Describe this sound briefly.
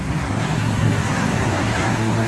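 Road traffic: a steady low rumble.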